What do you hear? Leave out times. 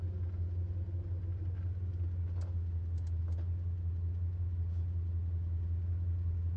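Steady low drone of a car's engine and road noise heard from inside the cabin while driving, with a few faint ticks.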